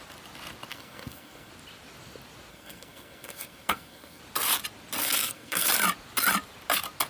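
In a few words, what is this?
tapping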